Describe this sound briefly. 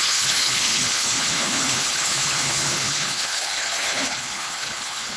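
N scale model trains running on the track layout: a steady hissing whir of small wheels on rail and motors.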